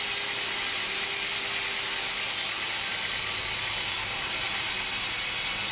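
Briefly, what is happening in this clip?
Band sawmill running, its band blade sawing through a teak log with a steady hiss.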